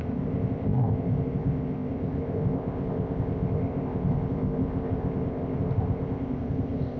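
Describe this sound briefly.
Electric commuter train running along the track, heard from inside the front car.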